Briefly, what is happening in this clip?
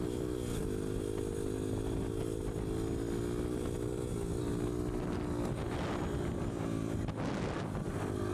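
2001 Honda XR100R's 99cc single-cylinder four-stroke engine running at steady high revs under throttle during a wheelie, its pitch wavering slightly.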